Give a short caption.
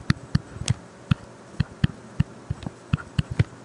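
Stylus tapping and clicking on a tablet screen during handwriting.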